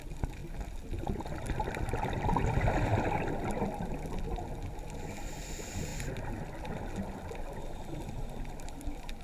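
Underwater ambient noise over a coral reef: a steady low watery rush with scattered sharp clicks, and a brief hiss a little past halfway.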